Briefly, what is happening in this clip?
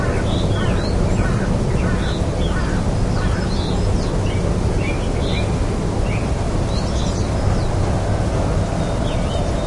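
Birds chirping in many short, quick calls over a steady hiss of rain.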